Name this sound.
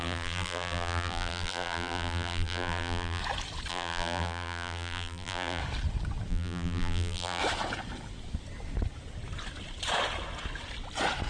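water splash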